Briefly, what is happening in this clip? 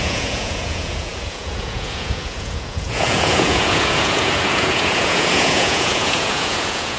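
Sea surf breaking and washing up a sandy beach, with wind rumbling on the microphone.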